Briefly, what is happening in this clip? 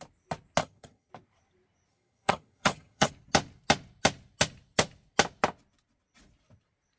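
Hammer blows on a wooden board fixed to a bamboo post.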